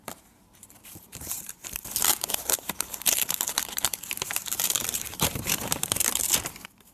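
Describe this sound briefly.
Paper cutouts being handled and stuck down in a spiral sketchbook: paper rustling and rubbing in short irregular spells.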